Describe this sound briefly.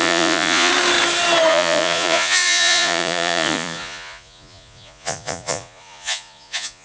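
Electric hand blender running in a stainless steel pot, puréeing boiled nettles in their cooking water.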